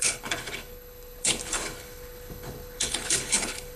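Metal spoon stirring sugar syrup in a stainless steel saucepan, clinking and scraping against the pan three times about a second and a half apart. The syrup is stirred often so it does not burn before it boils.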